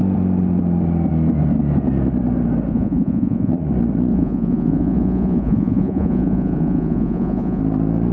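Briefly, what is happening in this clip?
2009 Kawasaki ZX-10R 1000cc inline-four, remapped and on a full aftermarket exhaust, pulling hard with its pitch repeatedly climbing and falling as the throttle is opened and eased. A few sudden drops in pitch mark gear changes.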